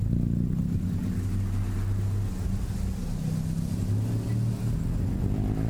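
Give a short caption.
Nissan Frontier Pro-4X pickup's 4.0-litre V6 pulling along a dirt trail, its pitch rising and falling as it accelerates and lets off.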